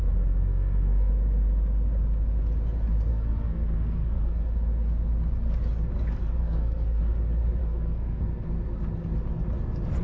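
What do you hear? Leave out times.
Scania R500 truck's diesel engine running at town speed, heard inside the cab over a steady low road rumble.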